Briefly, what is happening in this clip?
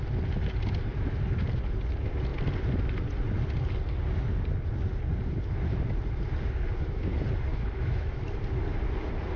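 Wind buffeting the microphone of a camera riding on a moving bicycle: a steady low rumble.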